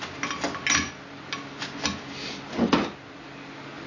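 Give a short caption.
Metal transmission parts being handled, knocking and clinking against each other with short ringing tones, in scattered clusters over a steady low hum.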